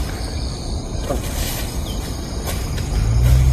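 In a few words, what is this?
engine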